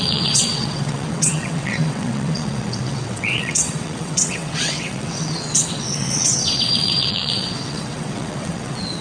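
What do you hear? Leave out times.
Birds chirping in short, high calls.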